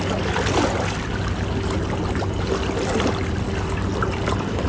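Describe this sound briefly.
Small waves lapping and trickling among shoreline rocks, with irregular little splashes and gurgles, over a faint steady low hum.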